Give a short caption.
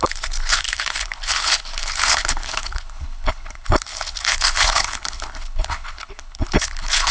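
Foil wrappers of Optic Fast Break basketball card packs being torn open and crinkled by hand as the cards are pulled out.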